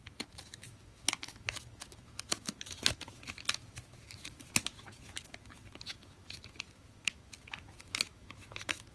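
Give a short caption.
A square of origami paper being folded and creased by hand: irregular crinkling and sharp little crackles as the folds are pressed down, scattered throughout.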